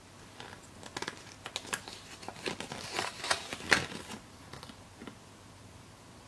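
A capsule toy's paper instruction leaflet crinkling as fingers unfold and handle it: a run of irregular rustles and crackles, loudest a little past the middle.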